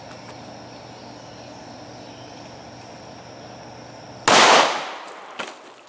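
A single .45 ACP pistol shot, a 185-grain +P Barnes TAC-XPD round, about four and a half seconds in, with a short decaying echo. A smaller knock follows about a second later as the watermelon target bursts apart.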